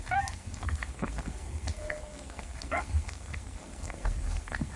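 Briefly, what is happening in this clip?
Miniature dachshund mother licking her newborn puppy clean: faint, irregular wet clicks and smacking licks, with a few brief soft squeaks among them.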